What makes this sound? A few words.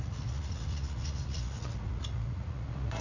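welder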